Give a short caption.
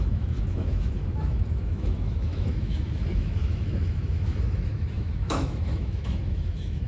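Freight train tank cars and covered hoppers rolling past, a steady low rumble of steel wheels on rail that slowly gets quieter.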